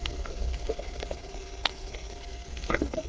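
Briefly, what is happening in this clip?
Underwater sound picked up by a diving camera.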